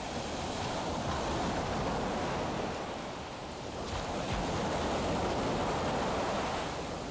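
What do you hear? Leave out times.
Ocean surf breaking on a beach.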